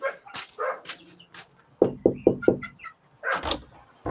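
Animal calls: scattered short sounds, then a run of four quick calls about two seconds in and a louder call a little later.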